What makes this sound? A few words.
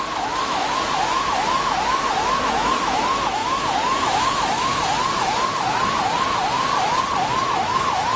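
siren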